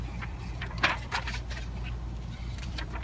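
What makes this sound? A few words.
paper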